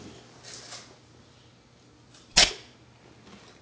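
A single sharp crack about two and a half seconds in, against faint room tone.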